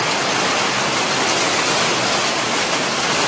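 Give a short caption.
Heavy hailstorm.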